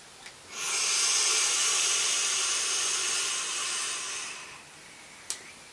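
Rebuildable dripping atomizer with a 0.38-ohm Clapton coil fired at 42 watts during a drag: a steady hiss of the coil vaporising the juice and air drawn through it, lasting about four seconds. A single sharp click follows near the end.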